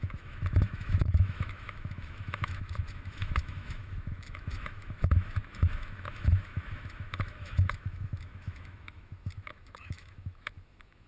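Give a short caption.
Skis running through fresh powder snow: a steady hiss with irregular knocks, thumps and low rumble from the turns.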